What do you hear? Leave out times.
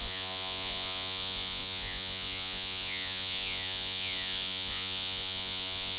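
Steady high-pitched drone of an insect chorus in the forest.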